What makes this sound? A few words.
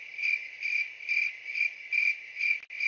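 insect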